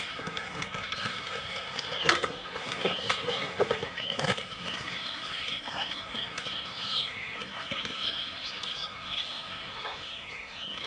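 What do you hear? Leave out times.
Wetland bird chorus: many short chirps and calls overlapping.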